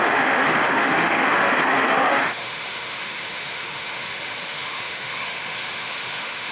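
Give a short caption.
A hailstorm pelting down in a loud, steady roar.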